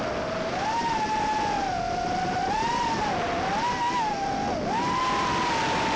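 Small FPV racing quadcopter's brushless motors and propellers whining, the pitch rising and falling as the throttle changes, with a brief sharp dip about four and a half seconds in.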